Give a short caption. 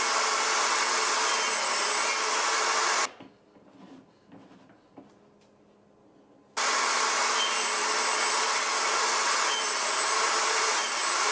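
Table saw running and ripping wood along the fence: a steady, loud motor-and-blade noise with a constant whine.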